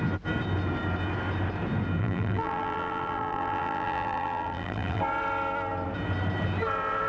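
Southern Pacific diesel locomotive horn sounding several chord blasts, a long one followed by two shorter ones, over the low rumble of the locomotives' diesel engines.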